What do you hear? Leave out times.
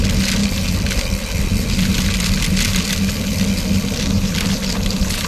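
Riding noise from a gravel bike on a packed gravel road at about 20 mph: wind rushing over a bike-mounted camera and tyres rolling, with a steady low hum and scattered small crunches and clicks.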